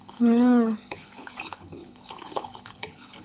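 A steel spoon stirring sugar syrup in a stainless-steel pot, clinking and scraping against the pot in a run of short clicks. About half a second in, a short held hum of a voice is the loudest sound.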